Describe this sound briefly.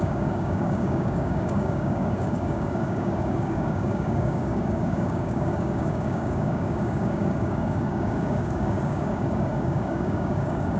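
Steady cabin noise of a Boeing 737-800 in flight, heard from a window seat: the CFM56 engines and the airflow make a constant rumbling hiss.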